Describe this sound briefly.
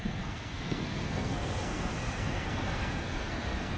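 BNSF coal train rolling past.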